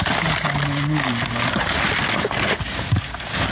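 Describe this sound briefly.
Trash being rummaged through by hand: plastic bags crinkling, with cardboard and paper shifting and crunching, in a continuous irregular crackle.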